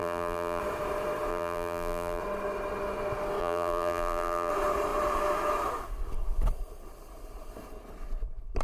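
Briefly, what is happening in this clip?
Electric jet surfboard's jet drive running at speed over water rush: a steady whine made of several fixed tones.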